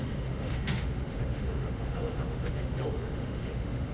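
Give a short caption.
Steady low rumble of a motor vehicle engine running close by.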